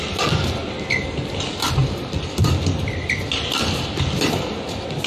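Badminton rally: sharp racket strikes on the shuttlecock about once a second, mixed with players' footfalls and two short shoe squeaks on the court surface.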